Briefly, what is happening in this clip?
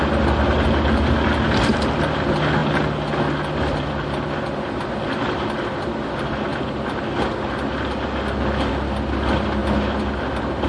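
Road noise heard inside a car cruising on a concrete highway: steady tyre and wind noise over a low engine hum.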